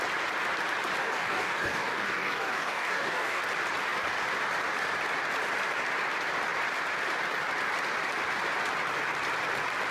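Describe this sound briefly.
Audience applause in a large church.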